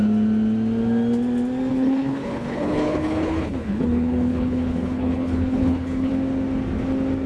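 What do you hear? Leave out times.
Jaguar Broadspeed XJ12C's V12 racing engine under load, heard from the car's onboard camera.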